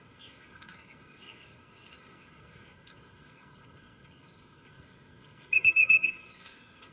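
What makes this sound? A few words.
dog whistle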